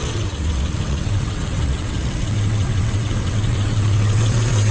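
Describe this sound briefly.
1967 Triumph Vitesse 2-litre straight-six running steadily at idle, freshly rebuilt, on refurbished carburettors that are not yet tuned or balanced.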